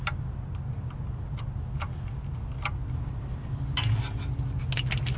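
Irregular small clicks and light rattles of wires and connectors being handled and pushed aside at a compressor's wiring, more of them in the second half, over a steady low hum.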